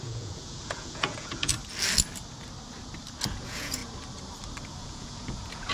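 Metal zip line hardware (clips and trolley gear) clinking and jingling in a few short bursts with sharp clicks, the loudest about two seconds in.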